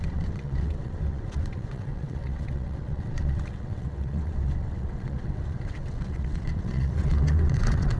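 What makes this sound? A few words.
car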